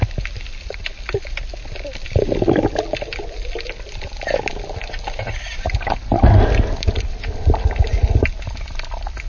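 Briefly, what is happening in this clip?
Underwater sound of water moving around a submerged action camera: a steady low rumble and gurgle.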